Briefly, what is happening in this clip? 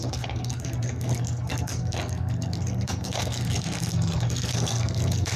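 Clear plastic shrink wrap crinkling and crackling as it is picked at and peeled off a DVD case, with irregular small clicks and snaps.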